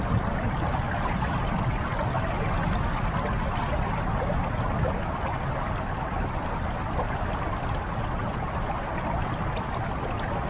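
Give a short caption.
A steady, unbroken recorded water sound: flowing, lapping water with no pauses or changes.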